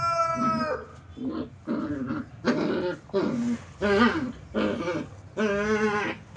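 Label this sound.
rooster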